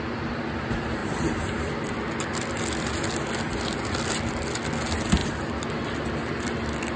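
Rustling and crackling of plastic-wrapped items and packaging being handled in a cardboard box, scattered small crackles over a steady background hiss, with one light knock about two-thirds of the way through.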